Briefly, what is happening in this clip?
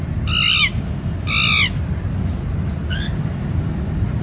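Rose-ringed (Indian ringneck) parakeets squawking.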